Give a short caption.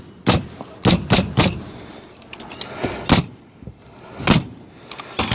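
Pneumatic coil roofing nailer firing nails through valley metal flashing into the roof deck.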